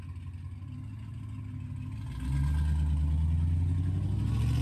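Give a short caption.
Muscle cars accelerating hard past one after another, engines revving up in rising sweeps.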